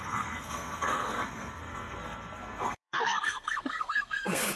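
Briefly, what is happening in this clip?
Two dogs tussling over a stick against a steady noisy outdoor background. After an abrupt cut, waterfowl call in a rapid wavering chatter as a dog charges at them.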